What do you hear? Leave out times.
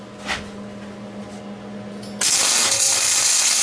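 MIG welder sizzling as it runs beads joining steel tube legs to a steel plate.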